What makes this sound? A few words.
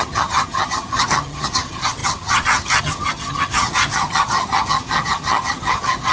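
paintbrush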